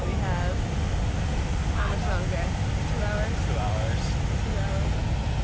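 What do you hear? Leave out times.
Low, steady engine and road rumble inside a bus cabin.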